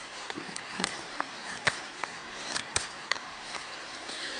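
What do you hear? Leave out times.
Small Scandi-ground neck knife whittling a stick of very dry ash.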